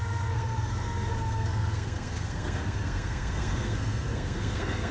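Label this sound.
freight train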